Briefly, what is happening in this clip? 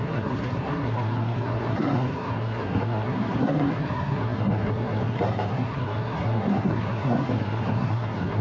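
Electric commuter train heard from inside, rolling with the clickety-clack of wheels over rail joints and a steady whine as it slows into a station.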